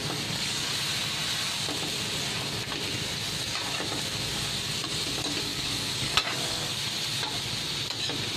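Chicken pieces sizzling in an aluminium wok as a metal ladle stirs them, sautéed with garlic to take away the gamey smell, with one sharp knock about six seconds in.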